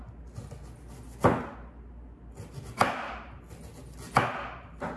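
Large kitchen knife cutting through an onion and knocking down on a wooden chopping board: three sharp chops about a second and a half apart, then a lighter one near the end.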